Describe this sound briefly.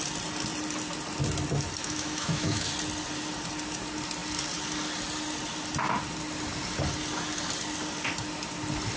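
Hand spray bottle misting water onto seed-starting soil.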